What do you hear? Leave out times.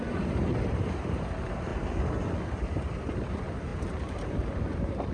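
Wind buffeting the microphone over the running engine and rumble of a jeep driving on a bumpy dirt track.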